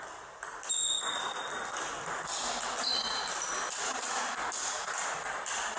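Table tennis rally: the celluloid-type ball clicking off rubber-faced paddles and bouncing on the table, a quick, irregular run of sharp taps with short high pings. It starts about half a second in with the serve and goes on almost to the end.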